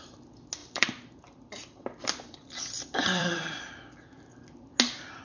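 A person chewing a mouthful of food with lips closed, close to the microphone: a scatter of short wet mouth clicks and smacks. There is a breathy sound about three seconds in and one sharper smack near the end.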